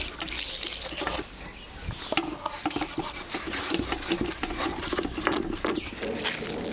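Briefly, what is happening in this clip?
Hands rubbing salt over a wet, scored whole fish in a metal tray: wet rubbing and slapping, with many small knocks and scrapes against the tray.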